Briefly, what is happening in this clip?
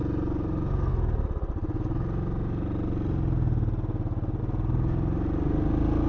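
Royal Enfield Classic 500's fuel-injected single-cylinder engine idling with an even, steady beat.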